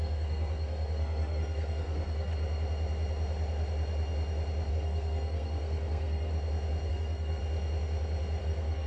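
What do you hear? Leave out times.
Diesel locomotive engines idling with a deep, even rumble.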